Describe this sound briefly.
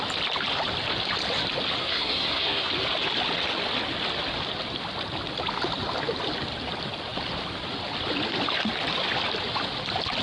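River water running and splashing against the hull of a sea kayak as it moves with the current, with short irregular splashes throughout.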